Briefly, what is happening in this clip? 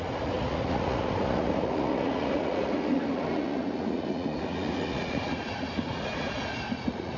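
Diesel-hauled passenger train approaching and passing close by.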